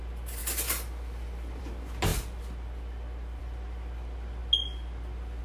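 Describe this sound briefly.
Cookware handled in the kitchen.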